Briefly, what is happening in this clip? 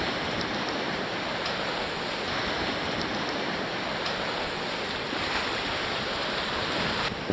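Steady wash of ocean surf on a beach.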